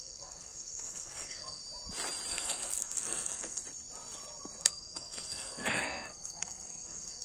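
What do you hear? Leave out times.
Night insect chorus of crickets trilling steadily, with a few short rushes of noise and scattered light crackles from a small campfire of wet leaves and sticks as it catches.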